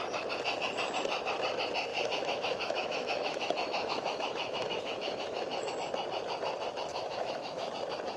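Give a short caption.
Small 16mm-scale live-steam narrow-gauge locomotive chuffing rapidly as it hauls a rake of loaded hopper wagons.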